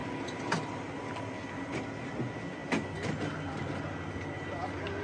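Coach bus idling close by, a steady low hum with a faint high whine, with a few sharp clicks and knocks, the loudest about a second in and near the middle.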